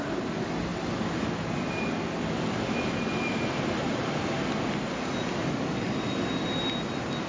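Seibu 20000 series electric train pulling into a station platform: a steady rumble of wheels and running gear as it comes in, with a few faint, brief high squeals.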